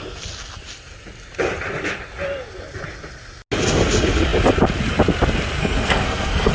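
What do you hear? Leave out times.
Ride noise from a golf cart moving along a cart path, with wind on the microphone.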